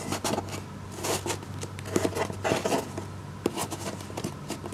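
Trading cards being handled: an irregular run of short clicks and brief slides as cards are picked up from a pile and shuffled through.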